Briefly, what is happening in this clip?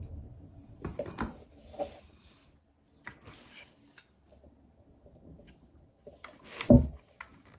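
Handling noises from a cordless circular saw and its metal rip fence being handled and fitted.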